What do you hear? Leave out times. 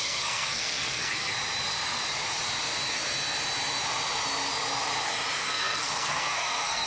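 Mitsubishi T-2 jet trainer's twin Adour turbofan engines running at low taxi power.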